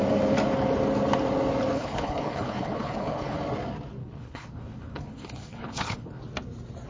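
A printer running steadily for about four seconds, then stopping, followed by a few light clicks.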